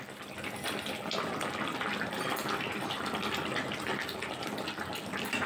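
Curry gravy bubbling at a simmer in a kadai, a steady watery hiss. A few light clicks and scrapes of a spatula come as fried parshe fish are slid into the pan.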